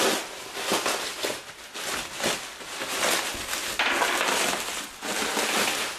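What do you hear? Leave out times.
Bubble wrap crinkling and rustling in dense, continuous crackles as it is handled and pulled off a wrapped object.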